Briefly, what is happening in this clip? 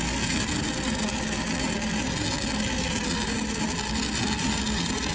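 Stick-welding arc of a 5/32-inch E6010 electrode running a bead on steel pipe, burning steady and unbroken.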